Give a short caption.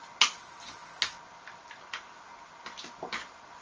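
Metal fork clinking and scraping against a bowl as food is picked up: a series of sharp, irregular clicks.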